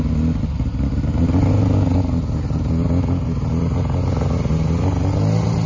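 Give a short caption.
Austin-Healey 'Bugeye' Sprite race car's engine running as the car creeps forward under its own power, revved up and eased off again and again.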